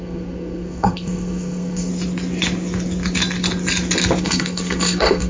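Kitchen prep handling: light clicks and taps of utensils and containers, with two sharper knocks near the end. A steady low hum comes on about half a second in.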